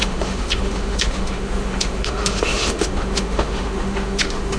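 A person chewing a mouthful of food close to a clip-on microphone: a scatter of small wet mouth clicks over a faint steady hum.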